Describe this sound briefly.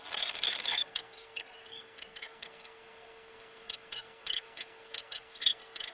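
Fast-forwarded audio: rapid high-pitched squeaky chirps in quick clusters over a faint steady tone.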